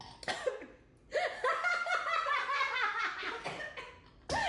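A woman laughing hard: a few short sounds first, then a run of laughter lasting about two seconds, and one more loud burst near the end.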